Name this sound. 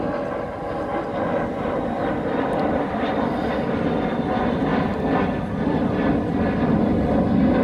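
aircraft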